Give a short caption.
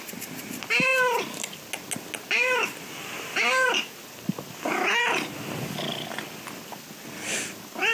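Domestic cat whining close up.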